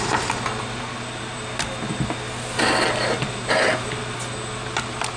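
Handling noise at a workbench: scattered light clicks and two brief rustles over a steady low hum.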